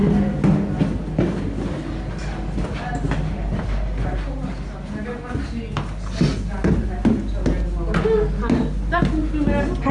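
Footsteps going down a flight of stairs: a series of uneven knocks, with the murmur of several people's voices getting louder near the end.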